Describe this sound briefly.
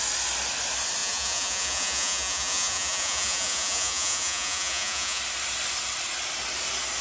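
DOFF superheated steam cleaner's lance blasting steam onto concrete patio tiles, a steady hiss.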